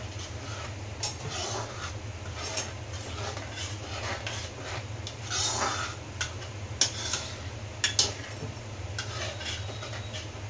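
A steel ladle stirring thin gravy in a metal kadai, scraping along the pan and clinking against its side several times. A steady low hum runs underneath.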